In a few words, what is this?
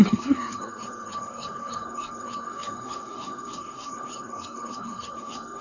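room tone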